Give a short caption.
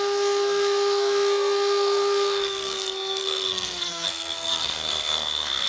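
Dremel rotary tool with a thin cutting disc, cutting through model railway rails at a baseboard join. The motor spins up with a rising whine.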